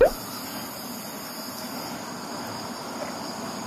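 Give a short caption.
Insects chirring steadily in a high, even drone.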